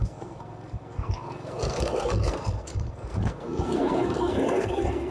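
Riding a small motorbike on a rough concrete lane: wind buffets the microphone in uneven low thumps over the engine's running. A second small motorbike passes close by about three and a half seconds in, the sound swelling as it goes by.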